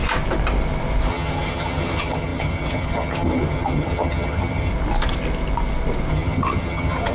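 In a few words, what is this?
plastic clicks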